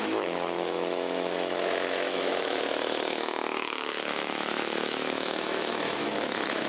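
Engine of a classic race vehicle running steadily at speed on the circuit, heard before it comes into view, its pitch wavering only slightly.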